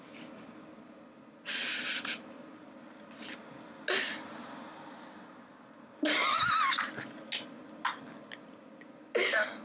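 A boy stifling laughter: about five short breathy bursts like coughs or snorts. The longest, about six seconds in, has a wavering pitch.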